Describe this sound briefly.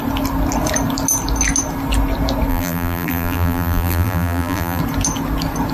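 A Turkish Angora cat crunching dry kibble from a ceramic dish: quiet, irregular crunches and small clicks, with a few sharper clicks, over a faint steady hum.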